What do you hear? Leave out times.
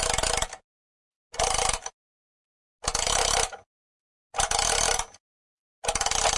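Seven short bursts of workshop noise from plywood decking sheets being handled and pushed onto a steel trailer frame. Each burst is cut off abruptly into silence.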